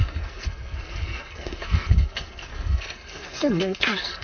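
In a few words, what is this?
mic handling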